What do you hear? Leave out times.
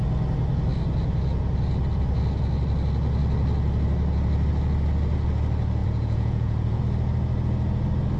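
Semi truck's diesel engine running steadily, heard inside the cab while driving, with a low drone.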